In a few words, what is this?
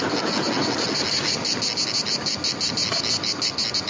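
insects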